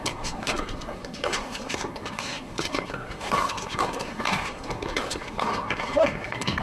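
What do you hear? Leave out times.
Pickleball paddles striking the hard plastic ball: many sharp pops at irregular intervals, from this and neighbouring courts, over indistinct voices.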